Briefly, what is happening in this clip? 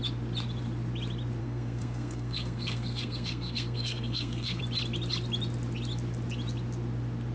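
Muscovy ducklings peeping: many short, high peeps in busy clusters with brief lulls, over a steady low hum.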